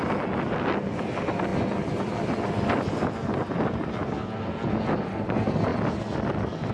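Racing powerboat engines droning as the boats run across the water, under heavy wind buffeting on the microphone.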